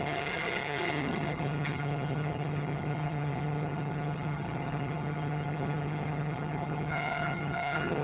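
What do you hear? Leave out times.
A 2016 Yamaha R1's crossplane inline-four idling steadily while the bike waits to go out on track.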